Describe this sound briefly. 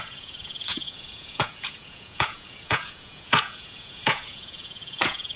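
Wood being chopped.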